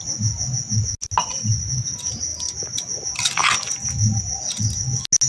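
A steady high-pitched cricket trill, with soft low knocks. There is a small click about one and a half seconds in and a short clatter about three and a half seconds in.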